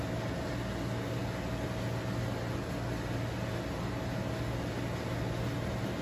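Steady low hum with a faint, higher steady tone above it and a background hiss, unchanging throughout.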